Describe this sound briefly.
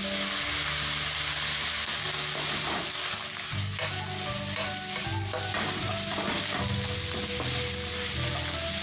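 Fried rice with egg and onion sizzling in a non-stick frying pan as it is stirred and tossed with a wooden spatula, with scattered sharp clicks of the spatula knocking against the pan.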